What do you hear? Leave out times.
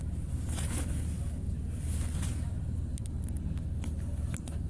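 Tram running along the track, heard from inside the car.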